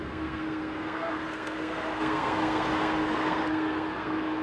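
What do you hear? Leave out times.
Airbus A330-202's General Electric CF6-80E1 turbofan engines running at taxi idle.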